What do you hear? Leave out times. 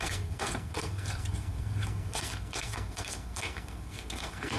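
Tarot cards being shuffled by hand: irregular crisp snaps and clicks of the cards, bunched in runs.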